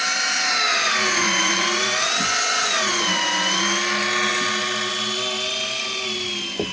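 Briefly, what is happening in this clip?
Daiwa Tanacom 1000 electric fishing reel's motor whining as it winds in line.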